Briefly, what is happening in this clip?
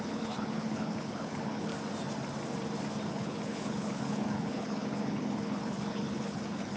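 Open-air rural ambience: a steady low hum, like distant traffic or machinery, with a few short bird chirps scattered through it.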